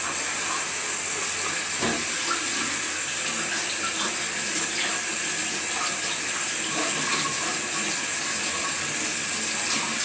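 Kitchen sink tap running steadily, with hands moving under the stream and a light knock about two seconds in.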